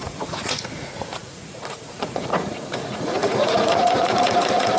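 Electric domestic sewing machine starting up about three seconds in and quickly coming up to a steady fast stitching speed, the needle running through a seam of pieced quilt fabric. A few faint clicks come before it.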